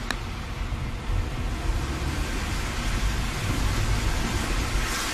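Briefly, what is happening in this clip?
Inside a moving car on a wet road: steady low road and engine rumble with the hiss of tyres on wet tarmac.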